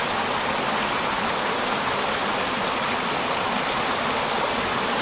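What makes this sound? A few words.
stream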